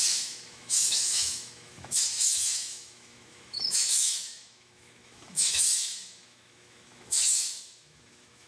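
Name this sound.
breathing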